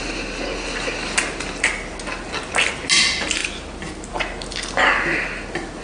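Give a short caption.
Wooden chopsticks clicking and scraping against a ceramic rice bowl and plate while eating rice and braised lamb, in many quick, irregular taps.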